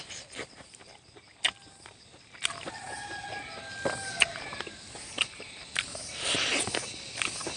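Close eating sounds, clicks and smacks from chewing and picking at a chicken leg with the fingers. From about two and a half seconds in, a chicken calls in the background with drawn-out, pitched notes.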